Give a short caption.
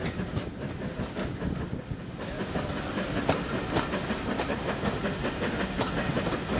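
Steam-hauled heritage train heard from an open carriage window as it runs.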